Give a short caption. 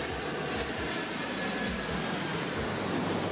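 Four-engined KLM Boeing 747 on landing approach passing low overhead: loud jet engine noise that steadily grows louder, with a thin high whine that drops slightly in pitch as the aircraft comes over.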